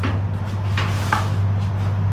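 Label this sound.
spray gun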